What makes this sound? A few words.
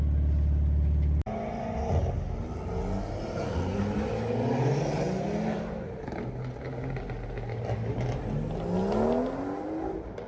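car engine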